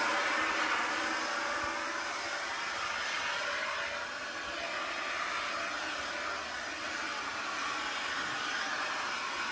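Anykit 20V battery-powered electric leaf blower running steadily, its fan whirring and pushing a rushing blast of air.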